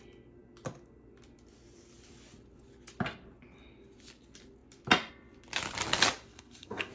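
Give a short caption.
Decks of oracle cards handled on a wooden table: scattered sharp knocks and clicks as decks are picked up and set down.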